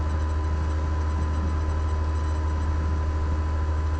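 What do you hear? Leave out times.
Steady low electrical hum with a faint even hiss, unchanging throughout: the noise floor of a recording microphone, with no speech or other events.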